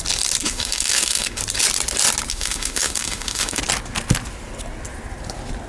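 Trading cards being shuffled and flicked through by hand: a quick run of sliding, flicking and rustling card noises for about five seconds, ending in a sharp click, then quiet.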